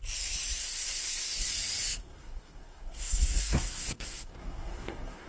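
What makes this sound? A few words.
aerosol spray can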